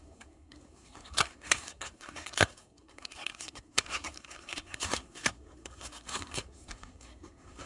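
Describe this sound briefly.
A cardboard vape-cartridge box being opened by hand and its packaging handled.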